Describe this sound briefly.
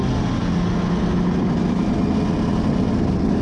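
Rotax DD2 kart's 125 cc two-stroke single-cylinder engine heard onboard at racing speed.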